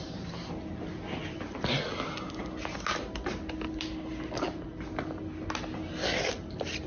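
A plastic water bottle handled near the face: scattered crinkles and clicks of thin plastic, with one sharp click about three seconds in and a few short breaths.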